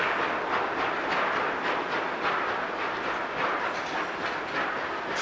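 Distant steam locomotive working hard, its exhaust chuffing in a steady rhythm of about three beats a second, with a brief sharper burst near the end.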